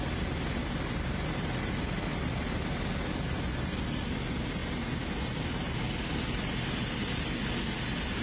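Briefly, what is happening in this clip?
Helicopter engine and rotor noise heard from inside the cabin in flight: a loud, steady, deep drone with a hiss over it.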